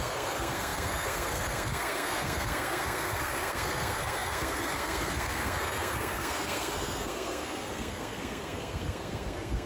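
Hot spring water rushing down a steaming stone-lined channel, a steady rush that eases off near the end.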